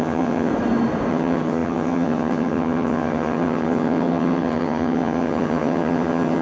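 Steady rumbling ambience of a Shinkansen station platform, with a low hum that comes and goes every second or so.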